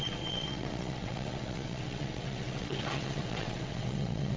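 Truck engine idling steadily, with one sharp click about three seconds in; the engine note gets a little louder near the end.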